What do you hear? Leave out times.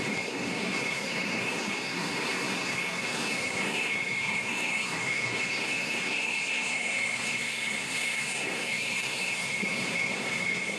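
Rolls-Royce Viper turbojets of Aermacchi MB-339 PAN jet trainers taxiing at low power, one aircraft after another. The sound is a steady, loud, high-pitched turbine whine over a rushing exhaust.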